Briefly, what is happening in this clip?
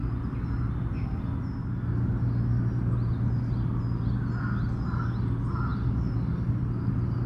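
Outdoor ambience of birds.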